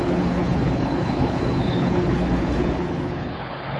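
Metro-North Budd M3A electric multiple-unit train moving along the platform: a steady low rumble with a hum, dipping briefly near the end.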